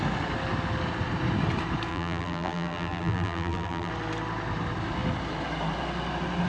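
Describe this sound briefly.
Volvo EW130 wheeled excavator's diesel engine running steadily.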